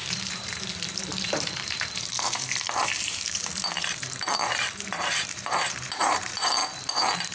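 Tempering of mustard seeds, urad dal and curry leaves sizzling in hot oil in a metal kadai. From about two seconds in, a metal spoon scrapes it out of the pan in a run of rhythmic scrapes, about three a second.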